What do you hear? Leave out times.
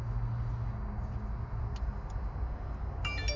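Old tow truck's engine idling, a steady low rumble heard inside the cab.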